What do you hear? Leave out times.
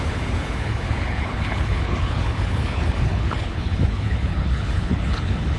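Steady low rumble of road traffic from a nearby street, mixed with wind noise on the microphone.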